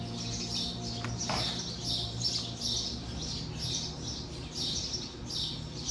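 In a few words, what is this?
chirping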